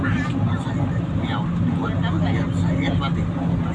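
Steady engine hum and road noise heard inside the cabin of a moving bus, with voices talking in the background.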